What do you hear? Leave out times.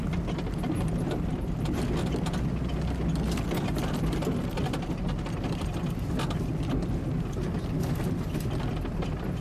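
Inside the cab of a 2007 Ford F650, its 5.9-liter diesel engine running steadily as the truck drives slowly, with clicks and rattles from the cab throughout. The Allison transmission is not upshifting and holds the truck in a low gear.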